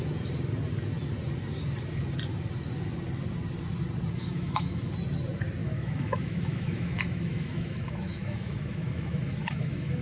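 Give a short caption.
Outdoor ambience: a steady low rumble underneath.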